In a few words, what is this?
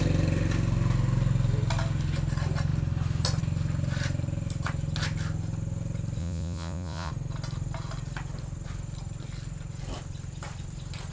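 engine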